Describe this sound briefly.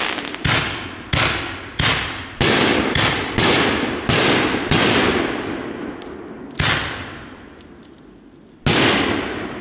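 Consumer canister aerial shells fired in sequence from a fused rack: sharp bangs, each trailing off in a long rolling echo.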